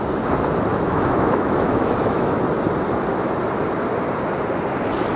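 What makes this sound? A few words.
surf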